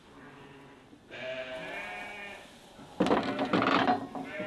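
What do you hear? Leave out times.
A knife working through a raw lamb carcass on a wooden board: scattered small clicks and scrapes.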